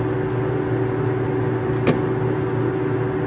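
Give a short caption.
LeBlond Regal Servo Shift engine lathe running steadily with its carriage power feed engaged: an even mechanical hum holding several steady tones.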